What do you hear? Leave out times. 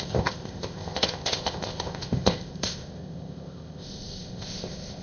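Wire whisk beating waffle batter in a bowl.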